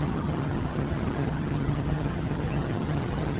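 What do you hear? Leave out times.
Ocean surf breaking and washing up the beach in a strong onshore wind, with wind buffeting the microphone in a steady low rumble.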